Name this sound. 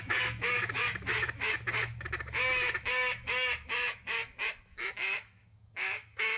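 duck call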